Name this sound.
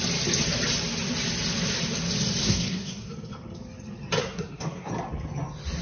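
water tap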